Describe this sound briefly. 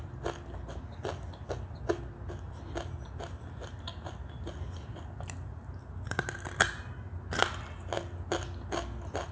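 Close-up mouth sounds of biting and chewing pieces of white Turkestan clay paste.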